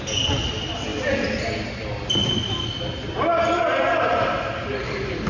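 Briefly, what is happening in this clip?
Indoor volleyball play echoing in a sports hall: the ball struck and hitting the floor.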